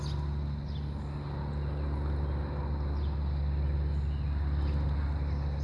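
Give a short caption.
A steady low hum of several fixed pitches, with a few faint short chirps scattered over it.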